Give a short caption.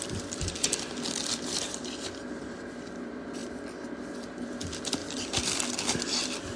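Trading cards and plastic card sleeves and toploaders being handled: crinkling plastic and light clicks of cards against each other.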